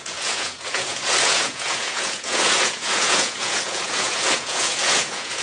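Packaging rustling and crinkling in irregular strokes as it is handled and opened by hand to take out a pair of football socks.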